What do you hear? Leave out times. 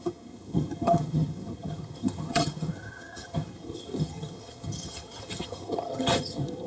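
A homemade plywood safe with a servo lock being unlocked and its door opened.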